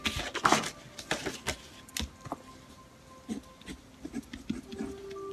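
Handling noise from a phone's microphone as the phone is moved: a flurry of rustles and knocks in the first two seconds, then a few faint scattered taps.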